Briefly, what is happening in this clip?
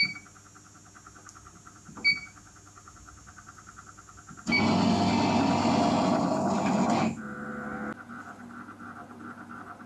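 Keypad beeps from an Advanced Instruments cryoscope as its buttons are pressed: about fifteen short, high single beeps at irregular intervals over a faint steady hum.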